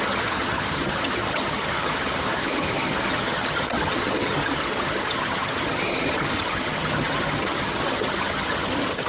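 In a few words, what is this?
ambience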